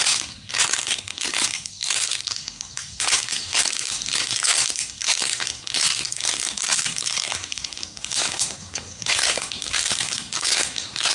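Clear plastic bag around a squishy toy crinkling as it is handled, in quick irregular rustles with short pauses between.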